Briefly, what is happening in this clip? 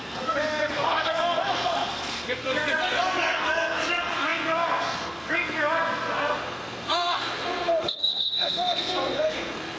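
Men shouting instructions and encouragement to wrestlers during a bout, voices overlapping in a gym.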